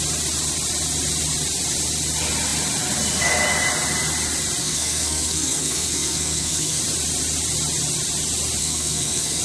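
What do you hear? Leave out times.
Hydraulic power unit of a ship's pilot door running steadily as it drives the folding door open: a low hum under a constant hiss.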